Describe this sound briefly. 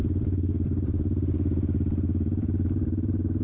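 Kawasaki Ninja 650's parallel-twin engine running steadily under way.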